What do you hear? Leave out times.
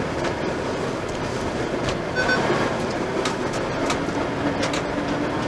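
Camping-car engine running at low speed, heard from inside the cab while the motorhome is manoeuvred into a parking spot.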